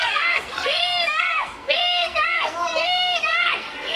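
Spectators shouting encouragement in high-pitched voices: several overlapping calls, each rising and falling, repeated again and again, with no break.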